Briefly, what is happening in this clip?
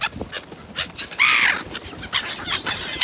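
Gulls flapping and landing close over a person's head.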